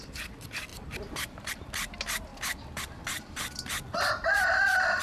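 Quick scraping strokes of a hand shredding peeler cutting thin strips from a firm green fruit, about three or four strokes a second. A rooster crows loudly about four seconds in.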